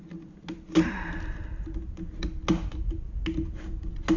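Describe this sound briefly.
Irregular clicks and taps of a small prying tool against the plastic housing and circuit board of a Siemens Simatic touch panel.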